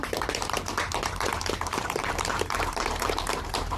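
Small audience applauding: many separate hand claps, irregular and close together.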